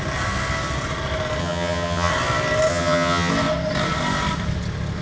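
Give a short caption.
Steady low rumble of street traffic.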